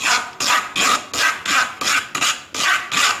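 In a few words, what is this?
mesh strainer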